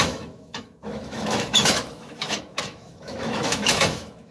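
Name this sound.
hand crank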